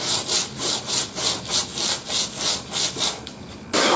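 Fine steel wool scrubbed back and forth over a radio bezel, about four strokes a second, to buff off corrosion. The scrubbing stops after about three and a half seconds, and one louder scrape follows near the end.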